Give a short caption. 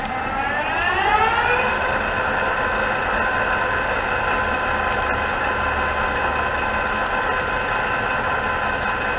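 Bridgeport Romi EZ-Path II CNC lathe's spindle running under its variable-frequency drive, with a steady motor whine.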